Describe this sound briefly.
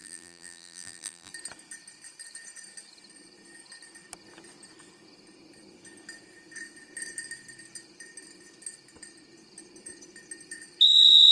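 Field insects, crickets among them, chirring steadily and faintly.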